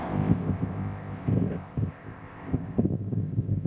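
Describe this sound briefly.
Wind buffeting the microphone.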